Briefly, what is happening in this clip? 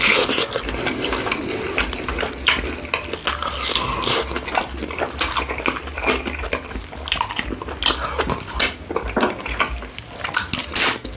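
Close-miked ASMR eating sounds: barbecue-sauced rotisserie chicken pulled apart by rubber-gloved hands and eaten, with wet, sticky smacks and sharp clicks throughout.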